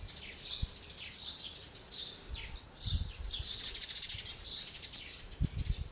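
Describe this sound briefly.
Songbirds chirping and singing, with many short high notes following one another. A few brief low rumbles come and go underneath.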